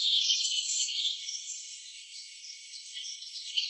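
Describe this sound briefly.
Songbirds singing.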